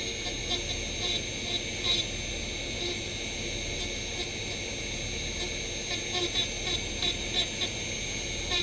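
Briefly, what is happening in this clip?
Handheld rotary tool running at a steady high whine, its small grinding bit scratching lightly and unevenly as it is pressed gently against a thin piece to grind it thinner.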